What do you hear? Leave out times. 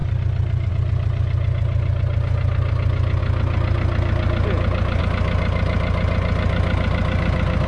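Fiat 411C crawler tractor's four-cylinder diesel engine running steadily.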